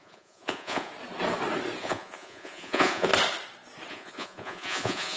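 Cardboard packaging being handled as a case of cards is opened: irregular rustling and scraping with sharp knocks, the loudest about three seconds in.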